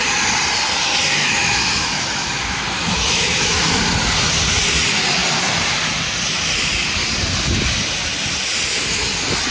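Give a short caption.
Road traffic: cars going by one after another, each pass a swell of tyre hiss over a steady low rumble.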